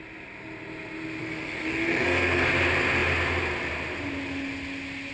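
Jet boat passing at high speed: its engine note and the rush of its water jet and spray build to a peak about two and a half seconds in, then fade as it goes by, the engine's pitch dropping as it passes.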